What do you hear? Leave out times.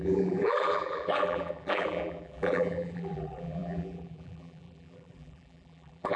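A large Labrador-type dog barking over and over.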